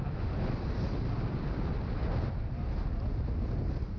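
Steady wind noise on the microphone over the running engine of a Yamaha Aerox 155 scooter, a 155 cc single-cylinder four-stroke, cruising at about 56 km/h.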